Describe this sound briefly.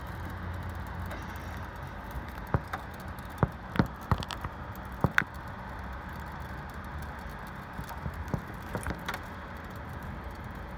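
Ice pellets and freezing rain pattering steadily, with scattered sharp clicks of pellets striking close by.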